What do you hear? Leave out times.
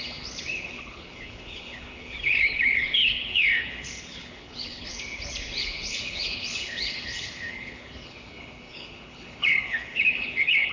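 Birds calling outdoors.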